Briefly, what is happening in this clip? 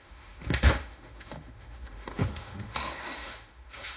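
A truck's stock cloth seat being handled out of the cab.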